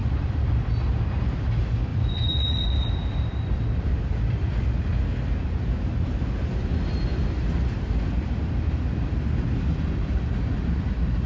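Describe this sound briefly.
Freight train cars rolling past on the rails: a steady low rumble.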